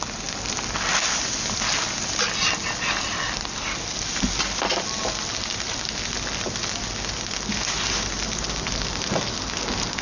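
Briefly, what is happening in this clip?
Egg and chopped ham sizzling on a flat steel griddle, a steady hiss of frying, with frequent short clicks and scrapes of a metal spatula against the griddle.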